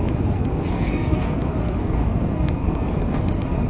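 Steady low rumble of airliner cabin noise, engines and rushing air heard from a window seat as the plane descends toward landing.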